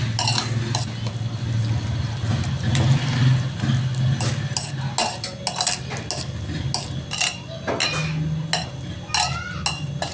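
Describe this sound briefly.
A metal spoon stirring a moist minced chicken and carrot filling in a ceramic bowl, with irregular clinks and scrapes as it knocks against the bowl.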